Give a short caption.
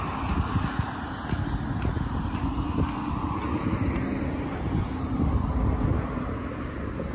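Road traffic: cars passing on a multi-lane road, a continuous rush of tyre and engine noise that swells and fades as vehicles go by.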